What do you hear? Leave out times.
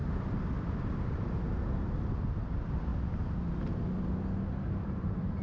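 Car driving on city roads: a steady low rumble of road and wind noise.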